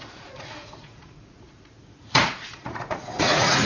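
Paper trimmer's sliding blade drawn along its rail, cutting through cardstock: a sharp knock a little past halfway, then the steady scraping slide of the blade near the end.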